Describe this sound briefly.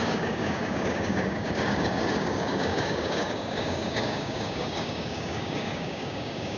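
Jet airliner engines roaring as planes land: first a Boeing 737 touching down, its engine tone falling as it passes.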